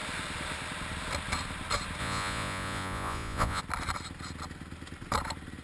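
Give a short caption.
Honda CRF150R's four-stroke single-cylinder engine heard from on the bike.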